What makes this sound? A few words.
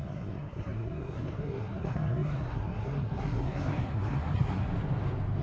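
rumble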